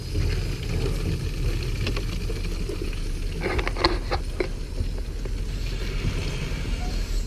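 Water running from an outdoor tap into a plastic bottle, with a few sharp clicks of the bottle being handled about three and a half seconds in, over a steady low rumble.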